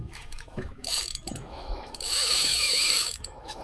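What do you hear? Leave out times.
Spinning reel being cranked against a hooked fish, its gears and handle clicking.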